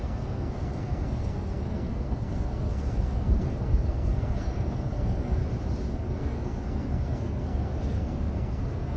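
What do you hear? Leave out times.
A JR Chuo Line rapid train heard from inside the carriage while running between stations: a steady low rumble from the wheels and running gear, with a few faint clicks.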